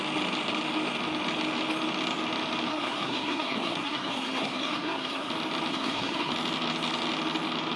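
Electric mixer grinder (mixie) running steadily at speed, its steel jar grinding sautéed shallots, tomato and chillies into a chutney paste.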